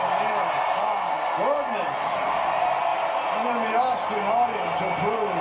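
A man speaking, with steady arena crowd noise underneath.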